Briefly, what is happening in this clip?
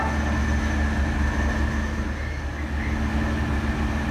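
Steady low machine hum.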